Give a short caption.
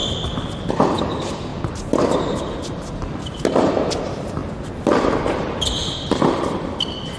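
A tennis rally on an indoor hard court.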